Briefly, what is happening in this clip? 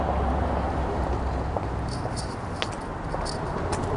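Steady low city background rumble outdoors, an even hum with no distinct events.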